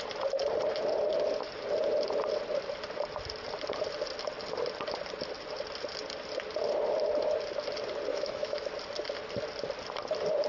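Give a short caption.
Underwater sound picked up by a camera on a reef.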